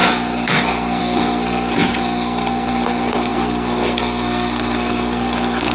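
A steady electrical hum made of several tones, with a few sharp knocks or taps in the first half, the two loudest in the first second.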